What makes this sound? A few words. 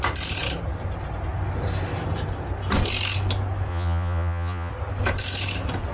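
ratchet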